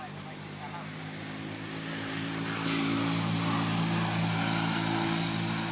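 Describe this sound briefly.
Aircraft engine passing overhead.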